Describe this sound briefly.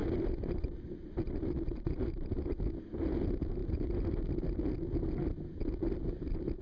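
Force 8 gale wind blowing hard over a sailing yacht and buffeting the microphone, with the rush of water and spray along the hull. A steady loud roar with a few brief lulls.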